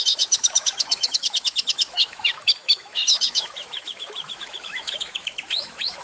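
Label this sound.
songbird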